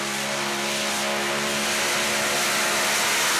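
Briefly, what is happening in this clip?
Multi-engine modified pulling tractor at full power on a pull.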